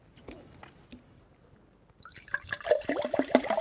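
About halfway through, water starts gurgling and glugging in a handheld plastic bottle, a quick run of small clicks and gurgles after a near-silent start.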